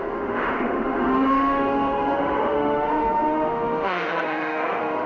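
A motor engine running and revving: its pitch climbs slowly, then about four seconds in it rises sharply and falls back.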